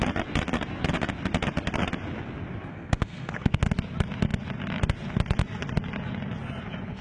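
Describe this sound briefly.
Aerial fireworks shells bursting in quick succession during a fireworks display: dense runs of sharp bangs over a continuous low rumble.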